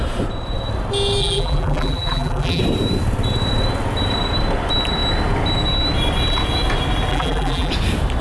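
Motor scooter riding through traffic: steady engine and wind rumble with road traffic around, a short horn toot about one and a half seconds in, and a high beep repeating on and off through most of the ride.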